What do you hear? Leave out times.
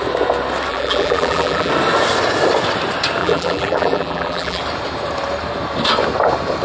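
Timberpro 840B forwarder running steadily, with whining tones that slowly rise and fall in pitch and a few sharp knocks.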